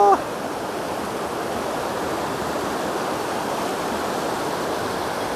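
Mountain stream water rushing steadily, an even wash of noise with no breaks.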